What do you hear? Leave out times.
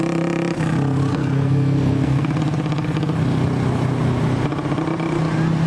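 Buses and cars passing on the road, their engines running continuously.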